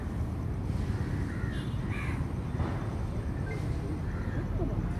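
Birds calling outdoors, a few short calls over a steady low rumble of background noise.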